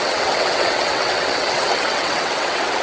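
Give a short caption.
Steady rush of flowing stream water with a continuous high insect trill over it, in an unbroken nature-sound loop.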